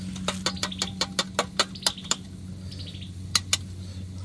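Shell of a hard-boiled egg being cracked and peeled by hand: a quick run of sharp crackles in the first half, then two more a second later. Birds chirp in short high trills in the background.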